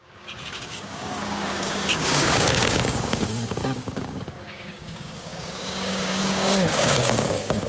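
Rally car engine revving hard as the car slides by on a loose gravel stage, its pitch holding then stepping as the driver shifts gears, with a hiss of gravel and tyres on loose surface. It is loudest about two and a half seconds in and again near seven seconds.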